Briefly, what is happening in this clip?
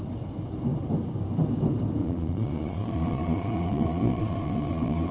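Seoul Subway Line 2 electric train running along the track, with a steady rumble of wheels on rail.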